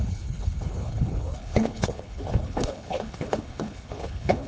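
A spoon stirring and knocking against a pan of sizzling food, the knocks coming thick and fast from about one and a half seconds in. The sound cuts off abruptly just before the end, and a louder noise follows.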